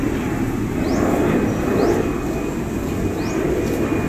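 Steady outdoor background noise, a low rumble, with three short rising bird chirps spread through it.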